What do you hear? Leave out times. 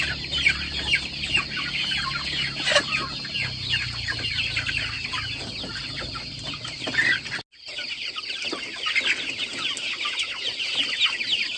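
A large flock of young chickens calling continuously, a dense chatter of short high cheeps and clucks.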